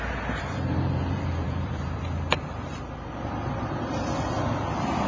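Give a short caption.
A motor or engine runs with a steady low hum whose pitch shifts a couple of times.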